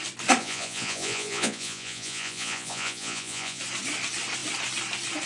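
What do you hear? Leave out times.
Metal spiral whisk beating eggs, sour cream and mayonnaise in a bowl.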